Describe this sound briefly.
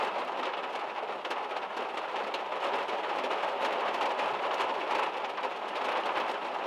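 Heavy rain falling on the metal roof of a Volkswagen Beetle, heard from inside the car: a dense, steady patter of raindrops.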